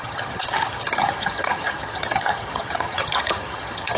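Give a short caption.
Newfoundland dog working a plastic treat puzzle: scattered clacks and knocks of the plastic cups and tray, with crunching as it chews the treats.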